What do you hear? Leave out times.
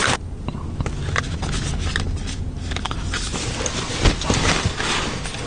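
A 35 mm film box and its roll being unpacked and handled by hand: paper and cardboard rustling and crinkling, with a string of small sharp clicks.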